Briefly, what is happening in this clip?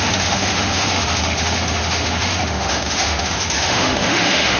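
Drag race car's engine running at a loud, steady idle during a pit warm-up.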